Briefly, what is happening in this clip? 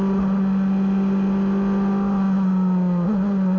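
Onboard engine sound of a 2012 Van Diemen F2000 open-wheel race car at speed on track.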